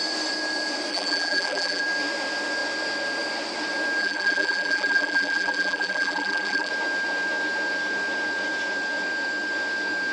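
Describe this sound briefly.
Compressed air rushing out of the train's brake pipe through the driver's brake valve in an emergency brake application.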